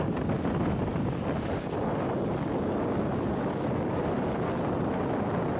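Small waves breaking and washing up the sand, mixed with wind buffeting the microphone as a steady low rumble.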